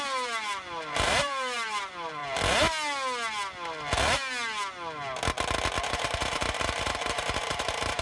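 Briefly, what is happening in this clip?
König 500 cc two-stroke flat-four racing motorcycle engine running steadily.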